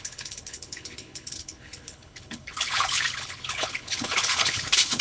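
An ice-fishing reel being cranked fast, a run of fine clicks, then from about halfway water splashing and dripping as a hooked walleye is brought up into the ice hole.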